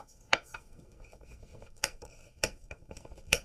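A bone folder rubbed along the fold of a heavy cardstock tag to sharpen the crease, making a few short, sharp scrapes over about three seconds.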